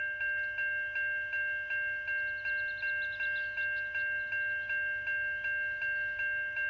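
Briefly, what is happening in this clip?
Railway crossing bell ringing in rapid, even strokes while the crossing lights flash for an approaching train.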